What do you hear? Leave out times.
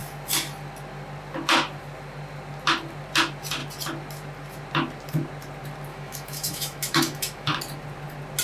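Metal ice cream roll spatulas tapping, chopping and scraping on a frozen steel cold plate, in irregular sharp clicks with a few harder strikes, over a steady low hum.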